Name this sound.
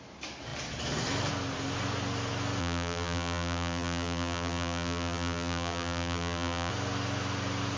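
lawn mower engine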